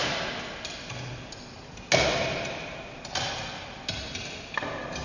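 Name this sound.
metal clink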